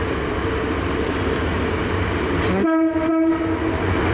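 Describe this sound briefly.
Class 153 diesel multiple unit arriving along the platform, its engine and wheels growing louder as it draws near.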